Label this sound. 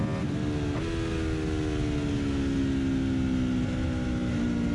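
motorcycle engine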